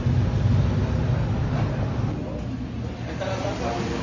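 Low rumble of street traffic, with a passing vehicle fading out about two-thirds of the way through, and faint voices in the background.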